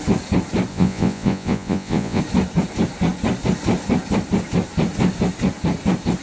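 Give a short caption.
GWR 56xx class 0-6-2 tank steam locomotive working a train, its exhaust chuffing in a steady, even rhythm with a constant hiss of steam, heard from an open window of a carriage behind it.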